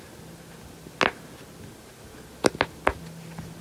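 Bubbles of a silicone pop-it fidget phone case, turned inside out, being pressed through one at a time, each giving a sharp pop: one about a second in, then three in quick succession near the end. The inside-out side is the louder, more satisfying popping side.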